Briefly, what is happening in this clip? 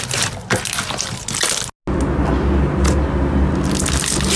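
Slime being squeezed, kneaded and pressed by hand.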